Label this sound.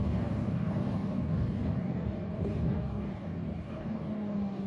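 bus engine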